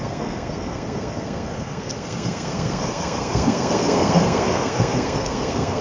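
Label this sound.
sea water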